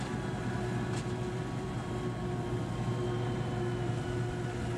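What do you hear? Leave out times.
Diesel engine of a Steyr Terrus CVT tractor running steadily under load as it pulls a full trailer of chopped maize.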